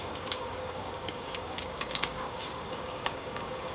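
A few light clicks and ticks of hands pressing aluminum foil tape down onto the LCD panel's metal frame: one about half a second in, a small cluster around two seconds, and one more past three seconds, over a faint steady room hum.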